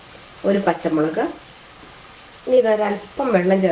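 Speech only: a voice talking in two phrases, one starting about half a second in and one near the end, with a faint steady hiss in the pause between.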